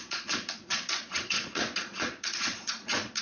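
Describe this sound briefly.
A corgi sniffing hard with its nose pushed into the gap under a refrigerator.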